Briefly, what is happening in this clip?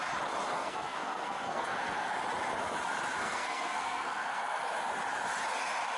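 Steady rush of road traffic passing by, swelling slightly now and then.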